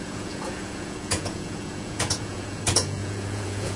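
A few sharp clicks, two of them in quick pairs, as the controls of a high-power supply are switched up, followed about three seconds in by a low electrical hum that gets louder as more power goes into a mercury lamp.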